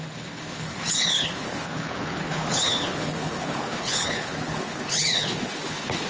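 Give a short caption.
Kittens mewing.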